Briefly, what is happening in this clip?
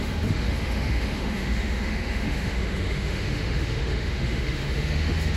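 City street traffic: passing and idling cars as a steady noise.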